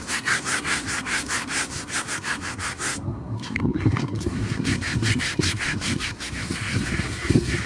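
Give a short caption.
Stiff-bristled scrub brush scrubbing a bronze plaque in quick back-and-forth strokes, working off a wet salt, vinegar and flour cleaning paste.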